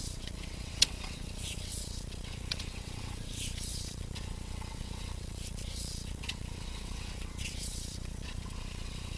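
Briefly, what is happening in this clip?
Sewer inspection camera pushrod being reeled back out of the line, giving scattered light clicks and four sharper ticks over a steady low hum.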